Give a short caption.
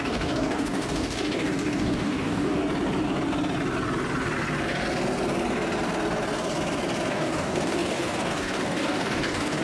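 Antique steam traction engine running steadily under load, driving a long flat belt to a scale-type power-testing brake: a loud, continuous, rapid mechanical clatter.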